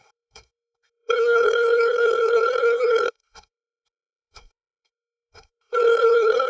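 Telephone ringback tone heard in the earpiece, two long rings of about two seconds each, a couple of seconds apart: the transferred call ringing through on the other end. A wall clock ticks faintly about once a second underneath.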